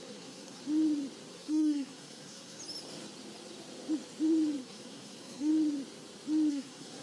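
Great horned owl hooting: deep, repetitive hoots in two matching phrases, each a short hoot, a longer one, then two more spaced hoots.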